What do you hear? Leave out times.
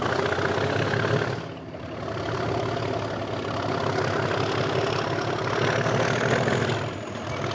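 Class 37 locomotive's English Electric V12 diesel working hard under power (the 'thrash' enthusiasts ride for), with wind rush on the window.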